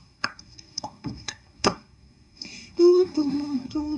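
A child's mouth clicks and pops, scattered and sharp. About three seconds in, the child's voice starts singing a wavering, held tune without words.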